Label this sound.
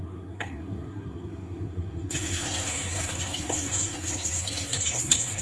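frying fish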